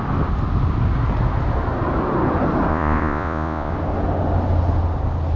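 Wind rumbling on the microphone over a steady wash of road traffic and ocean surf, swelling briefly about three seconds in.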